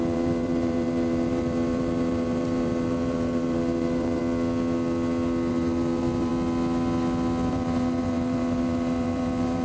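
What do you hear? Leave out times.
Boeing 737 CFM56 turbofan engine at takeoff thrust, heard from the cabin over the wing: a loud, steady chord of droning fan tones over the rumble of the takeoff roll.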